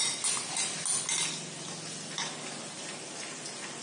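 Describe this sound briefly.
Tilapia frying in hot oil in a wok, a steady sizzle.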